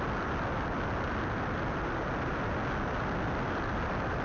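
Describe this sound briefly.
Steady rush of wind and motor noise picked up by the onboard camera of an FPV model aircraft in flight.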